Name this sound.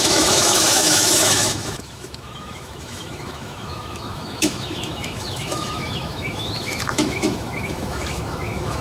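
gravel crunch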